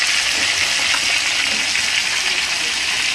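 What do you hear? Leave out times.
Oil sizzling steadily as whole fish fry in a wok.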